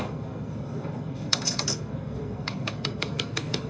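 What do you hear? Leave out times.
Kitchen knife chopping a garlic clove on a cutting board.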